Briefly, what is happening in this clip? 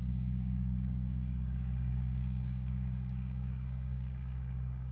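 A Tiger Moth biplane's engine running steadily in flight, with an even, unchanging engine note that slowly fades as the aircraft flies away.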